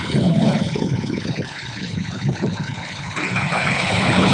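Massey Ferguson tractor's diesel engine running at low speed while it pulls a heavily overloaded trolley, with a steady hiss joining in about three seconds in.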